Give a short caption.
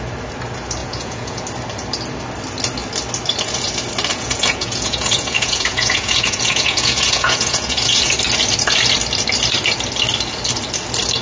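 Battered onion rings deep-frying in a pot of hot oil.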